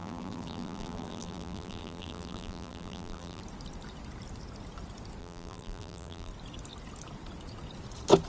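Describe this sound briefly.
Steady trickle of running water.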